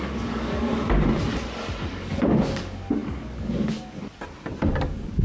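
Furniture being moved by hand: a large white desk panel knocking and bumping as it is shifted and tipped, with dull scraping in between. There are about six separate knocks, the loudest about two and a half seconds in.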